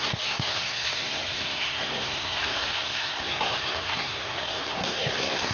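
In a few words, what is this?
frying food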